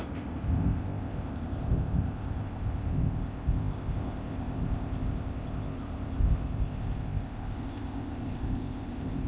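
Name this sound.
bus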